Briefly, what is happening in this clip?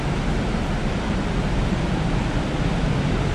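Steady rushing of water, an even noise with no breaks, from the waterfall and its stream beside the forest path.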